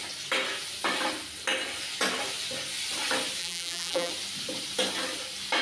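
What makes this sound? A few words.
frying pan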